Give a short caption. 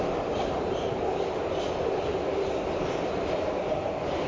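Metrowagonmash metro train running at speed in a tunnel, heard from inside the car: a steady loud rumble of wheels on rails with a faint wavering whine.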